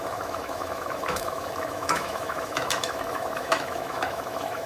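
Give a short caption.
A wooden spoon scraping fried fish-head pieces off a plate into a pot of cooking curry sauce: a run of short scrapes and knocks of spoon against plate and pot.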